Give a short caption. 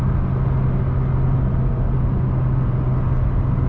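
A car's engine and tyre road noise heard from inside the cabin while driving: a steady low engine drone that wavers slightly in pitch, over continuous road rumble.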